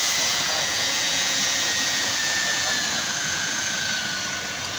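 Model 11E electric demolition breaker's motor running with a loud, steady high whine, its pitch sagging a little in the second half.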